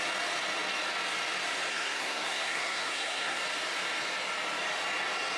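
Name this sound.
gas torch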